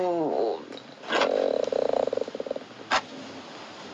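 A woman's voice trailing off on a falling note, then a buzzing, croak-like sound made in the throat or mouth for about a second and a half. A single short lip smack follows near the end.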